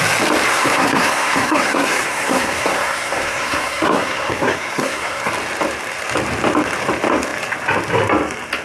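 Onion-tomato masala sizzling in oil in a nonstick kadai while a spatula stirs it, scraping and knocking against the pan at irregular moments. The masala is being fried until the oil separates.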